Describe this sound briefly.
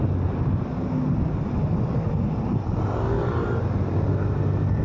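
Kymco SZ150 motorcycle's engine running as it rides in traffic, with wind and road noise on the handlebar-mounted microphone.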